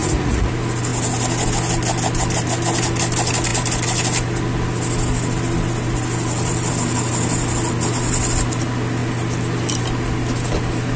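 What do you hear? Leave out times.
Graphite pencil scratching across drawing paper in rapid shading strokes, stopping briefly now and then.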